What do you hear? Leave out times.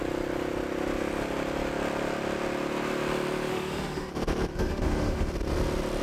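Yamaha Raptor 660R ATV's single-cylinder four-stroke engine running under way across snow, its pitch shifting with the throttle.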